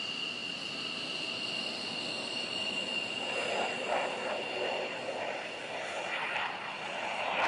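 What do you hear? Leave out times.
Fighter jet engine noise.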